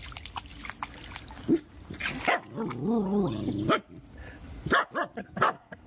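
Finnish Spitz giving voice: a drawn-out, wavering call about two seconds in, then a few short, sharp barks near the end.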